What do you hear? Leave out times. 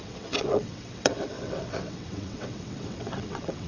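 Light metallic clicks and taps as a steel ruler is handled against the barrel of an old revolver on a table.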